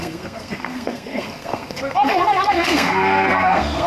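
A cow moos once, a long low call lasting nearly two seconds, starting about halfway in.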